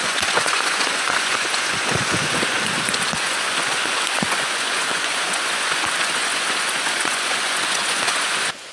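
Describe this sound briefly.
Steady rain.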